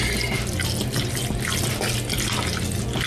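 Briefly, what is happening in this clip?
A plastic spoon stirring tuna salad in a stainless steel bowl: soft wet squelching with scattered light clicks and taps against the bowl.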